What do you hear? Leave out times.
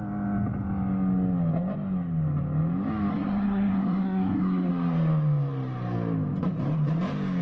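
Honda Civic hatchback engine revving as the car drives.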